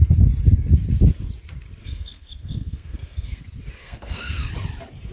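Hands rubbing a vinyl decal stripe down onto a tractor's painted metal hood and pulling its backing paper, heard as rubbing and low rumbling handling noise, loudest in the first second and a half. A few short high chirps come about two seconds in.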